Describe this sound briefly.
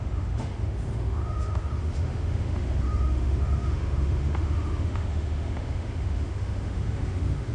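Steady low rumble of outdoor background noise, with a few short sharp taps of a tennis ball bounced on a hard court before a serve.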